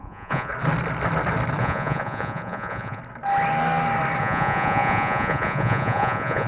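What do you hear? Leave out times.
HobbyZone Super Cub RC plane's electric motor and propeller heard from an onboard camera in flight, with air rushing past.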